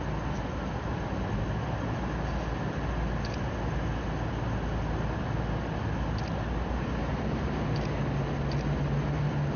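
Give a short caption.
Diesel engines of V/Line VLocity railcars running as one set pulls out of the platform.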